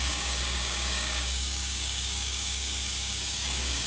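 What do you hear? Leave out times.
Belt grinder running: a steady hiss of the abrasive belt on steel over the low hum of the motor, as cut pieces of 1095 and 15N20 steel are ground clean for a Damascus billet.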